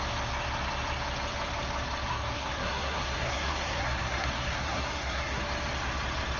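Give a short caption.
Truck diesel engine idling steadily, a low rumble with a constant whine over it.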